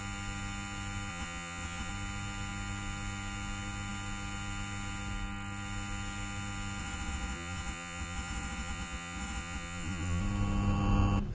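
A steady electrical hum with a buzzing edge, starting abruptly and cutting off shortly before the end.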